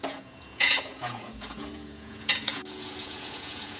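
Metal spoon stirring marinated chicken in an aluminium pot, clinking and scraping against the pot's side, with two louder clinks about a second in and past halfway.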